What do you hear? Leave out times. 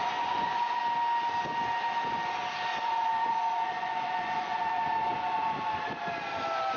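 Jet engines of a large military transport aircraft running loud, with a steady high whine over a rushing roar.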